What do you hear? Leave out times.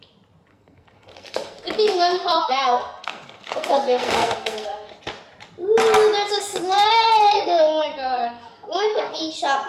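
A girl's voice talking and exclaiming without clear words, with crinkling plastic packaging handled in between.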